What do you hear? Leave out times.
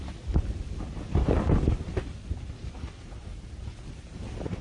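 Storm wind battering a mess tent, heard from inside.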